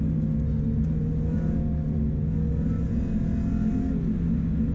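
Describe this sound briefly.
Mazda Miata's four-cylinder engine with a straight-piped exhaust, heard from inside the cabin while driving: the engine note rises and falls with the throttle.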